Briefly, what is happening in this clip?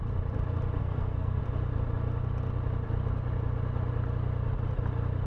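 Yamaha Tracer 900 GT's inline three-cylinder engine running steadily at low speed as the motorcycle rolls along a narrow lane: an even, low drone with a few light clicks and rattles over it.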